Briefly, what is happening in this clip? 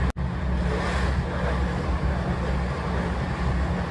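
A cruise boat's engine drones steadily under a rush of wind and water noise as the boat moves across the lake.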